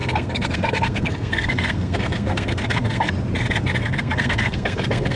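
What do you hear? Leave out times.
Felt-tip marker scratching across a paper envelope as addresses are written out, a continuous run of short strokes, with a low steady hum underneath.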